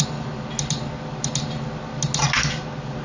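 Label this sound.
computer mouse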